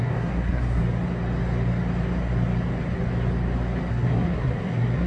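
Steady low machine hum with a light hiss.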